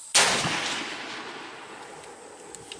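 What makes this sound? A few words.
rifle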